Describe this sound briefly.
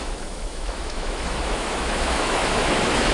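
Steady rushing wash of water heard through an underwater camera housing while snorkelling, swelling and fading slowly.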